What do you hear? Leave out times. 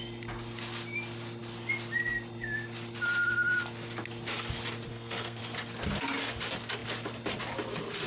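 A person whistling a short tune of falling notes, ending on one longer held note, over a steady low hum.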